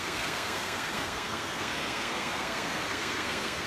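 Steady rushing of river rapids.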